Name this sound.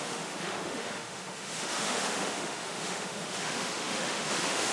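ocean waves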